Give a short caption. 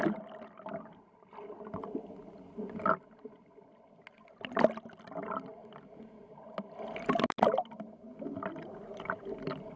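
Underwater audio from a camera held just below the surface: water gurgling and sloshing around it in uneven surges, with a steady underlying hum and many irregular sharp knocks.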